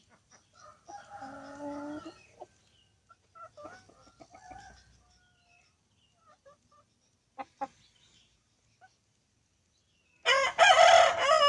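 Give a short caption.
Chickens calling softly with a few short clucks.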